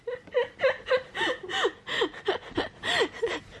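A woman laughing in a run of short breathy bursts, about three a second.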